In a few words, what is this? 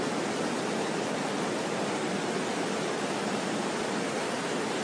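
noise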